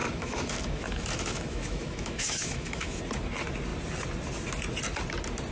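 Paper and thin card handled: the white card folder of a tablet box opened and paper inserts slid out and leafed through. Scattered light taps and rustles, with a brief sliding scrape about two seconds in.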